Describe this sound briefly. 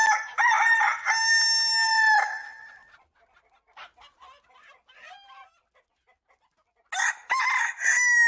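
Backyard hens clucking in short separate calls.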